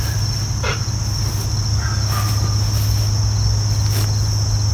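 Steady high-pitched insect chirring over a low steady hum.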